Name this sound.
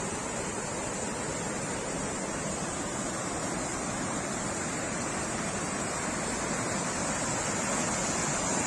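river rapids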